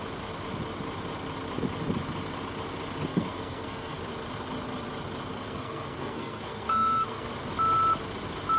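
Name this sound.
wheel loader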